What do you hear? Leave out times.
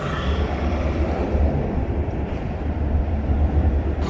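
Outdoor city street ambience: a steady low rumble.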